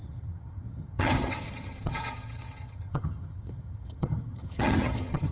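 A basketball bouncing on the court, single sharp bounces roughly once a second. There are two longer rattling crashes, one just over half a second in and one near the end.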